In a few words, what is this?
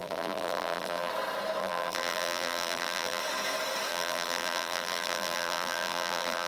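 bandsaw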